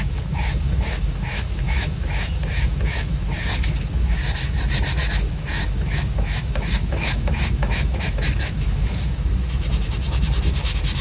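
Oil-based Faber-Castell Polychromos coloured pencil scratching over paper in short, light shading strokes, about three a second.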